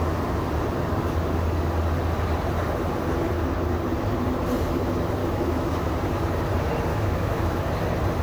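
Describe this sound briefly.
Montreal Metro rubber-tyred train running steadily between stations: a constant rumble with a low hum and some higher tones from the running gear that come and go.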